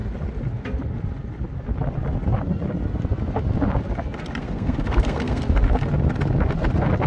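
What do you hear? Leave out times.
Wind buffeting the microphone and rolling noise of a 1-tonne electric cargo tricycle pulling away and gathering speed, with scattered knocks and no engine note.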